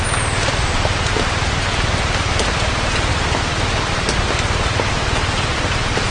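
Light rain falling in woodland: a steady hiss with scattered single drops ticking close by, over a steady low rumble.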